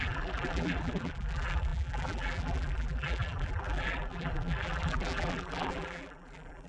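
Skis scraping and carving across snow in a series of quick turns, about two a second, over a heavy wind rumble on the microphone. It eases off about two-thirds of the way through.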